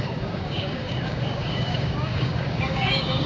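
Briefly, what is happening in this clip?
Street traffic with motorcycle and scooter engines running steadily close by, over a background of people's voices.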